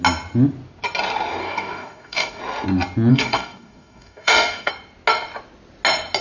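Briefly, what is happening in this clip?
A metal spoon and fork clinking and scraping against a plate while cutting into boiled pork, with several sharp clinks and a stretch of scraping. There are a couple of brief low voice sounds.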